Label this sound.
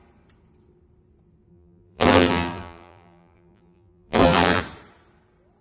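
rifle gunshot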